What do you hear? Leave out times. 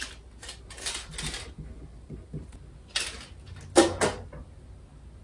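A steel tape measure being pulled out and let back, giving irregular clicks and short rasping rattles, mixed with a pen scratching on paper.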